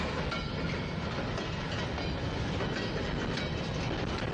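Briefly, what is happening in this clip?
Freight train of covered hopper cars rolling past, shoved by Norfolk Southern diesel locomotives.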